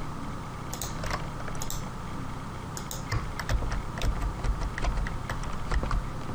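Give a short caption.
Computer keyboard typing: faint key taps in short, irregular runs.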